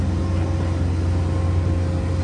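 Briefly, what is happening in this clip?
Komatsu PC200 excavator's diesel engine running steadily while it works, with a steady whine over the engine drone.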